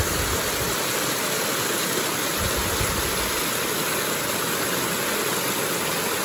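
Steady rushing of water spilling over a small concrete weir into a stream pool, with a few low bumps of wind or handling on the microphone.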